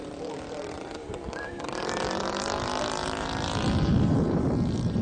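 Model plane's DLE 20 single-cylinder two-stroke gas engine running in flight overhead. Its pitch rises and it grows louder through the middle. A loud low rumble comes in about four seconds in.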